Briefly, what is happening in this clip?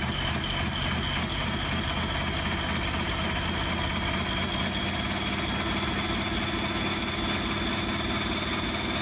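Race-built 7.3L Powerstroke V8 turbodiesel with a mechanical P-pump, running steadily on an engine stand through an open exhaust pipe. A high whine sits over it, climbing slowly in pitch.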